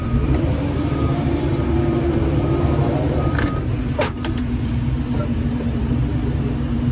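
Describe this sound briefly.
Doosan 140W-5 wheeled excavator's engine and hydraulics running steadily, heard from inside the cab, with a few sharp clicks.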